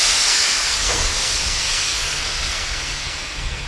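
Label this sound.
steam locomotive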